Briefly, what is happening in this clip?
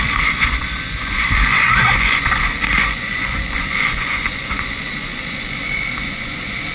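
Helicopter starting up, heard from inside the cabin: the turbine whine slowly rises in pitch as the main rotor spins up. The engine rumble is broken by irregular gusty buffeting.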